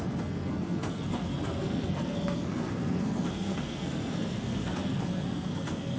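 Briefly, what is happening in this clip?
Vienna U-Bahn trains running along the U4 line: a steady rumble of wheels on rail, with many small clicks. A thin whine comes and goes over it.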